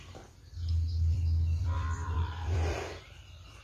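Zebu bull lowing: one deep moo lasting about two seconds, starting about a second in and ending in a breathy rush.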